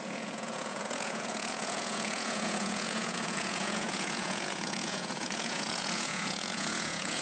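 Several racing go-kart engines running steadily as the karts lap a dirt oval.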